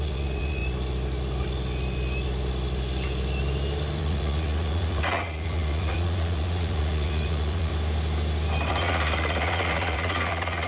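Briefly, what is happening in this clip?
Truck-mounted borewell drilling rig drilling.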